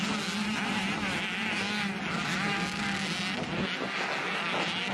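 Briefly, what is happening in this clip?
A pack of motocross dirt bikes racing, many engines revving up and down over one another.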